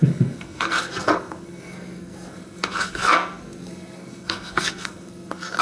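Kitchen knife slicing tomatoes on a plastic cutting board: short cutting strokes in small clusters, several ending in a sharp knock of the blade on the board. The knife is one the cook complains is dull.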